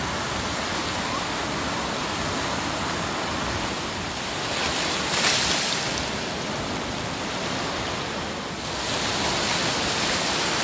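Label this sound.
ocean waves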